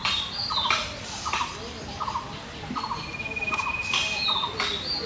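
Birds calling around the scene: a short rapid call repeats about every half second to second, with higher chirps and one thin whistle. Several short rustles of jute leaves and stems being handled come between the calls.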